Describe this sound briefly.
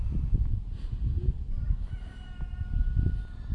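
Rifle firing .223 rounds.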